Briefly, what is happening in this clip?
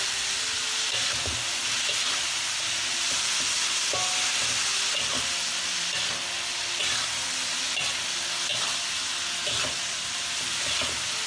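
Long beans sizzling as they are stir-fried in a wok.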